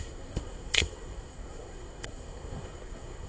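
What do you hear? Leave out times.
Computer keyboard keys clicking.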